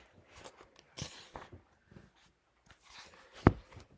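Scattered faint clicks and rustles, with one sharp knock near the end that is by far the loudest sound.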